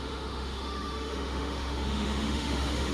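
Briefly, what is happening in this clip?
Lorries' diesel engines running as they pull past, with short blasts on a truck horn a few times.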